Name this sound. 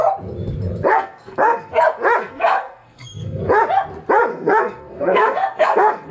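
dog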